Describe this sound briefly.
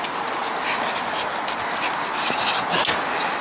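Golden retriever burrowing and rolling in snow: soft scraping and crunching of snow over a faint steady hiss.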